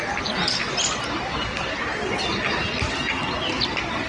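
Small birds chirping, short high calls scattered through, over a quiet steady background hiss.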